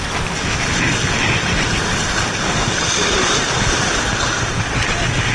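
Wind buffeting the microphone over surf washing against jetty rocks, with one brief louder rustle about half a second in.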